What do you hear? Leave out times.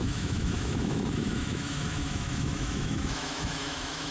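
Propellers of three multirotor drones (SY-1000 and SY-1200) whirring steadily as they hover and fly together.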